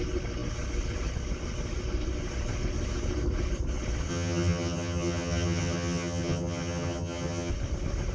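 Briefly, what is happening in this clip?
Top-loading washing machine running, heard from inside its drum.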